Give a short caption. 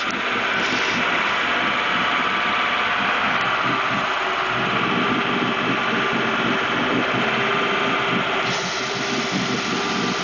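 A 1992 Ski Nautique's rebuilt PCM inboard V8 runs steadily at idle on one of its first runs after the rebuild. It has new GT40P heads, cam and intake, and breathes through stainless-steel exhaust pipes.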